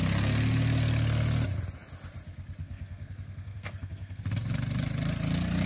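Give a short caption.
ATV engine revving hard as its tyres churn through muddy creek water trying to climb out.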